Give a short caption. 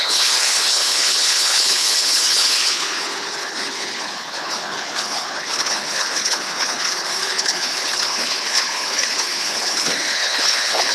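Plastic thermoforming machine running.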